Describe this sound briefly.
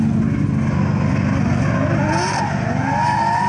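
Drift car sliding sideways under power: its engine revs rise and fall repeatedly while the rear tyres squeal.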